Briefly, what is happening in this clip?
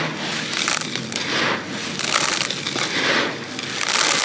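Dry, gritty sand pieces crumbled between the fingers and poured in handfuls into a clay pot.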